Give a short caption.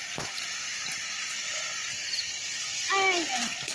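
A steady high hiss of outdoor background noise, with scattered sharp clicks and snaps.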